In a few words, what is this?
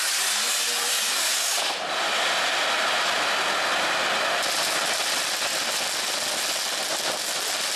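fireworks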